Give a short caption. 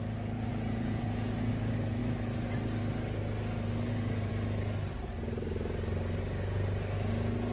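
Vehicle engine running steadily while driving, a low even drone.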